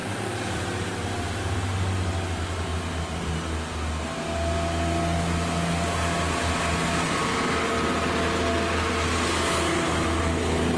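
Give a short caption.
Class 143 Pacer diesel multiple unit pulling away from the platform: its diesel engines rev up.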